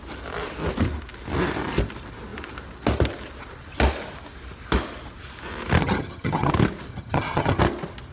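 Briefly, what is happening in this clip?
Latex-gloved hands rubbing, squeezing and tapping a clear latex balloon with confetti inside.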